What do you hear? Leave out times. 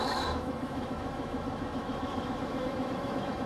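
Industrial Brownhoist railroad wrecking crane's engine and machinery running steadily, heard inside its machinery house.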